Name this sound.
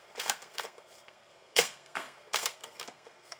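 gel blaster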